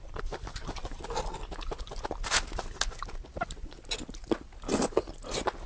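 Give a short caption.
Close-miked eating sounds from a lapel microphone: wet slurping and chewing of spicy enoki mushrooms in chili sauce, a quick run of sharp clicks and smacks, with a metal fork clinking and scraping on a metal baking tray.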